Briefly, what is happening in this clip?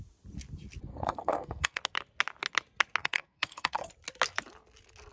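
Glass wine bottles tumbling down concrete steps, clinking and knocking against each step with a ringing glassy chime. The clatter comes in about eight separate runs with short pauses between them.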